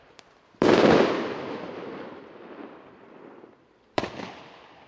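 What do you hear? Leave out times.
A 1.2-inch eight-shot Roman candle (Russian Fireworks 'Magnolia') firing.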